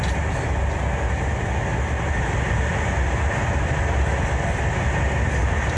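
Thalys high-speed train running at speed, heard inside a passenger car: a steady, even noise with most of its weight in a low rumble.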